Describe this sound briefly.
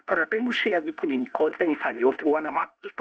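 Speech only: a man talking continuously in Greek, the voice thin and cut off above the treble like a phone line on a radio broadcast.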